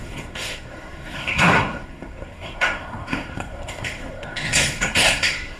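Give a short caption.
Wire whisk beating cake batter by hand in a glass bowl.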